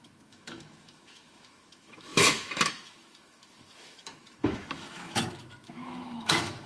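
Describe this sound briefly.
Cuisinart countertop toaster oven being loaded and set: a series of separate metal clunks and clatters as the baking pan goes onto the wire rack, the door is worked and the dials are turned.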